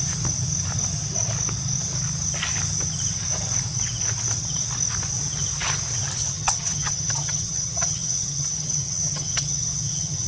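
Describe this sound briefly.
A steady, high-pitched insect drone, over a low rumble, with scattered faint clicks and rustles.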